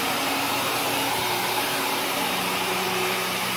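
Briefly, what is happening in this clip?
Kenmore upright vacuum cleaner running steadily while pushed back and forth over carpet, its motor tone shifting with each stroke.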